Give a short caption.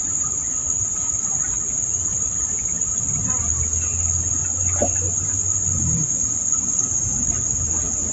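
Steady, shrill drone of a chorus of insects, one unbroken high-pitched buzz.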